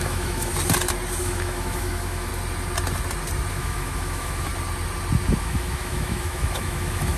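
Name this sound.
cable connector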